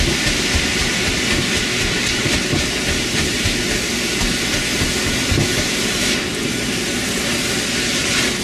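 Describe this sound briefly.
Cauliflower rice with egg and vegetables sizzling steadily in a wok while a slotted spatula stirs and scrapes through it, with occasional light scrapes and taps over the sizzle.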